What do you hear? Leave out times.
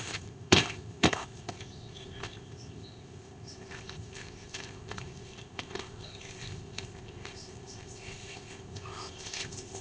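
Short-handled hand hoe striking and scraping in wet mud and weeds.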